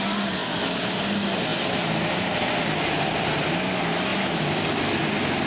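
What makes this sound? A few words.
tractor engine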